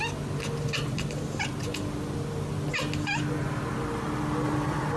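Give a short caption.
Domestic cat giving a string of short, quiet chirps and clicks, irregularly spaced.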